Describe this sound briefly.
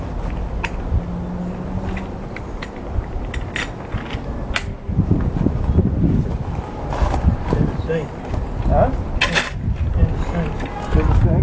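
Scattered knocks and clanks from hands and a metal bar working at a jacked-up boat trailer, over a steady low rumble of wind on the microphone.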